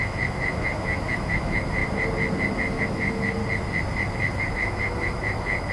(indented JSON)
{
  "title": "Currumbin QLD, Australia - Sounds of the night",
  "date": "2015-03-27 18:45:00",
  "description": "This was recorded in my garden on a warm night in March. The sun had set. We live in between a creek and hinterland and also close to an airport. Crickets, dogs barking, planes, traffic, geckos, someone in the house typing on their laptop. Recorded on a Zoom H4N.",
  "latitude": "-28.14",
  "longitude": "153.48",
  "altitude": "5",
  "timezone": "Australia/Brisbane"
}